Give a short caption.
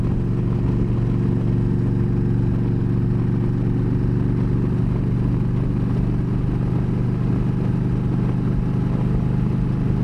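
Yamaha V-Star 1300's V-twin engine running steadily at cruising speed, heard from the rider's seat.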